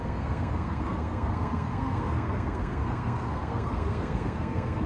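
Steady city street traffic noise: a constant low rumble of passing cars, with no single event standing out.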